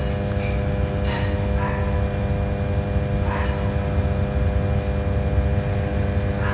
Schulstr., Niedertiefenbach, Deutschland - night, transformer startion
hum of a transformer station at night
(Sony PCM D50, Primo EM172)
3 July 2015, 23:45